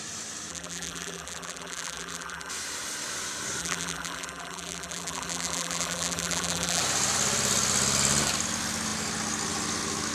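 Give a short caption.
Off-road vehicle engine running on a muddy forest track, growing louder as it comes closer.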